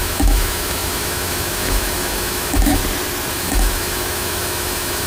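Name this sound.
computer mouse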